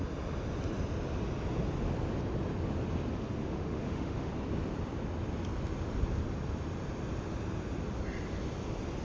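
Steady wind noise on the microphone over the wash of ocean surf, with a faint knock about five and a half seconds in.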